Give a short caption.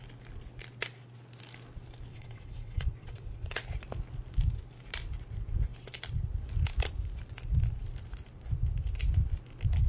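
Hard reformed Spri gym chalk slices being snapped and crushed by hand in a tub of loose chalk powder.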